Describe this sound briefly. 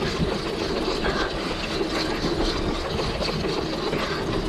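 Mountain bike riding along a dirt trail: steady tyre and ride noise dense with rattling and fast ticking from the chain, frame and freewheel ratchet.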